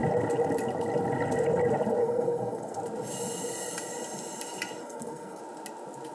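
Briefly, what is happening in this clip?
A scuba diver breathing through a regulator underwater.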